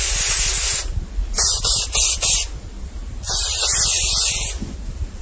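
Spray can hissing in repeated bursts of about a second each, four sprays with short gaps between them, sprayed to cover a bad smell.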